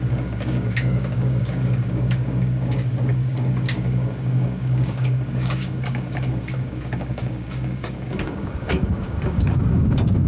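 Inside a cable-car gondola riding up the cable: a steady low hum with scattered light clicks and creaks. About nine and a half seconds in, a louder, rough low rumble takes over.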